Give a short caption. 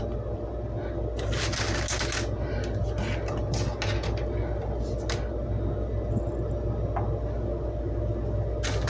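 Irregular light clicks and taps of hardened chocolate-covered pretzels being peeled off a silicone baking mat on a metal sheet pan and set down on parchment paper, with brief clusters of handling noise scattered through, over a faint steady hum.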